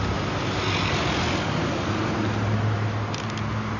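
Street traffic noise with a steady low engine hum underneath, and a few faint clicks near the end.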